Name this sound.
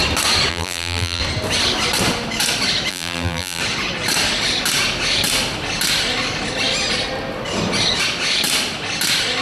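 knocking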